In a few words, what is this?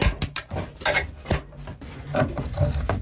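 drill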